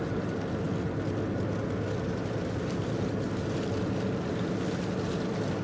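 Steady low rumble with a hiss over it, like road noise heard inside a moving car.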